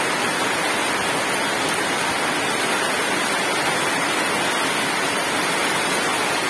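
Rain falling steadily on a corrugated metal roof overhead, an even, unbroken hiss.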